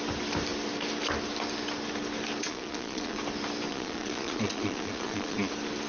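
Scattered small clicks and scuffles of a puppy moving about and climbing onto a person, over a steady low hum.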